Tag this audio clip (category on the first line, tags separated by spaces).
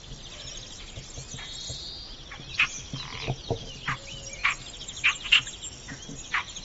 Sound effects > Animals
NATURE FROGS WILDLIFE LAKE BIRDSONG